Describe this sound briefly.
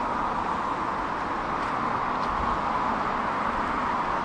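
Steady road traffic noise, mostly tyre hiss from passing cars, with no single vehicle standing out.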